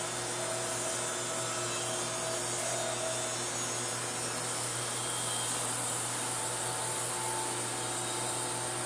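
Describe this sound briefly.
Wood-Mizer LT50 band sawmill running and its band blade cutting through a box elder log.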